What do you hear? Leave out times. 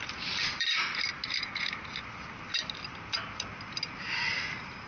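Pipe wrench working a threaded fitting on steel piping: irregular sharp metallic clicks and knocks, with short bouts of scraping.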